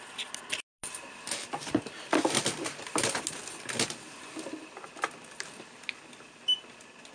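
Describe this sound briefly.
Scattered clicks and light knocks as a mains charging cable is handled and plugged into the charge port under an electric scooter's deck.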